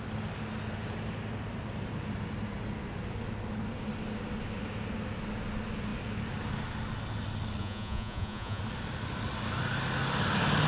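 Diesel engine of a Kirovets K-700-series tractor running at the start line with a high turbocharger whine that climbs steadily in pitch. Near the end the engine gets louder as it is throttled up under load, sending black smoke from the exhaust, as the pull begins.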